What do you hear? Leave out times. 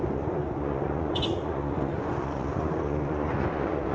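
Steady engine and tyre noise of a vehicle driving along a road.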